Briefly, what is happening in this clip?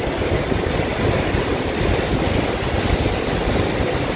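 Passenger ferry under way: a steady low rumble of engine and rushing water, with wind buffeting the microphone.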